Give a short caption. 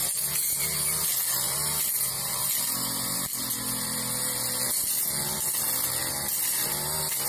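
Backpack brush cutter with a Honda GX four-stroke engine running at high throttle, its engine note wavering up and down as the metal blade bites into dense brush and woody stems.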